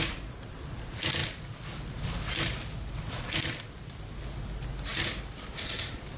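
Airsoft replica guns firing single shots: sharp clacks about once a second, some in quick pairs, with three in quick succession near the end.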